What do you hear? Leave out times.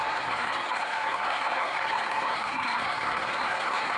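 Engine of a 2012 KME pumper fire engine running steadily at idle, up close.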